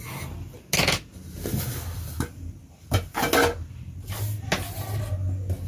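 A handful of short rustles and scrapes of paper being handled on a table, as a paper plate is lifted off a sheet of drawing paper and a ruler is laid on it.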